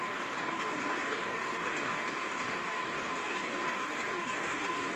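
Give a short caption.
Static hiss from a portable AM radio tuned to 780 kHz with no station audio coming through, and a thin steady whistle running under the hiss.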